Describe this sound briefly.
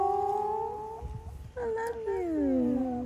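A brown hen calling: two long drawn-out calls.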